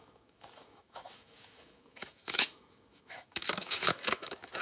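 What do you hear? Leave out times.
Plastic handling sounds of a Casio fx-CG50 graphing calculator and its slide-on hard cover. Scattered light clicks and taps come first.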